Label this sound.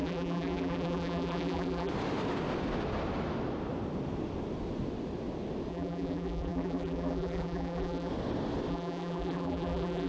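ocean waves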